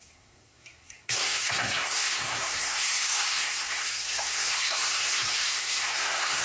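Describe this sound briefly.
Hand-held shower head spraying water onto a puppy's fur in a plastic tub.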